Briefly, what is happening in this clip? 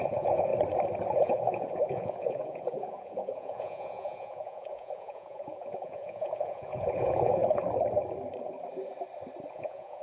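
Scuba regulator breathing underwater.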